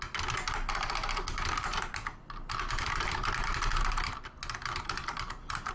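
Typing on a computer keyboard: a fast run of keystrokes with a few brief pauses.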